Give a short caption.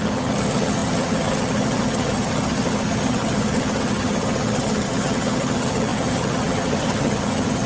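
A nearby engine running steadily at constant speed.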